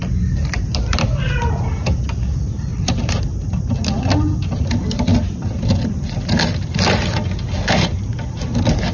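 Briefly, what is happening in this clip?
Flaking paint being picked and peeled off a rusty metal laminator casing by a gloved hand, with scattered crackles and taps.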